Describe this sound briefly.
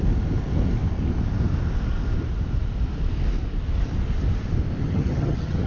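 Wind buffeting the microphone of a moving motorcycle, a loud, steady, low rumble that covers most other sound.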